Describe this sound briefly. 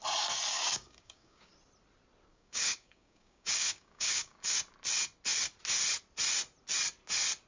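Short, quickly repeated hisses of an aerosol spray can laying primer on a metal lamp housing. These give way to wet sanding of the painted metal with sandpaper: strokes.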